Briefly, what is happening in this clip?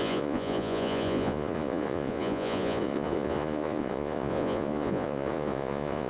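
A narrow-gauge passenger carriage rolling steadily along the track, heard from an open carriage window, its wheels clicking over the rail joints.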